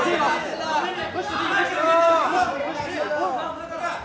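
Several men's voices calling out and talking over one another: spectators and cornermen around a fight cage.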